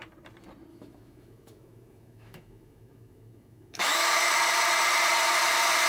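Makita 18 V cordless handheld bandsaw switched on about three and a half seconds in and run free with no workpiece for roughly three seconds, a loud steady motor-and-blade whine, then winding down as the trigger is let go. Light handling clicks come before it.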